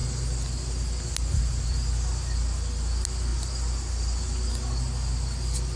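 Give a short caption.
Steady insect chorus, a continuous high trilling like crickets.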